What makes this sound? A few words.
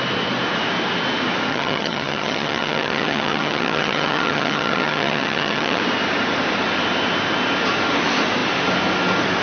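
jet engine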